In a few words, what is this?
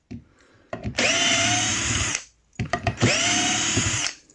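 cordless drill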